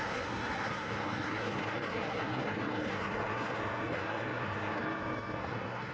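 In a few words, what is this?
jet engine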